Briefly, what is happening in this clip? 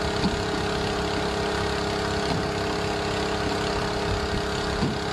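Fishing boat's engine running steadily, with occasional short knocks.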